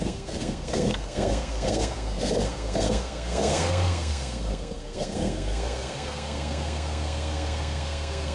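Toyota 3S-GE BEAMS inline four-cylinder on individual throttle bodies catching on its first start after its cylinders were flooded with fuel. It fires unevenly, surging about twice a second, then settles into a steady run about six seconds in.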